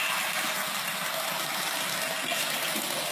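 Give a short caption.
Model freight train running on the layout track: a steady rushing whir of the motor and wheels on the rails.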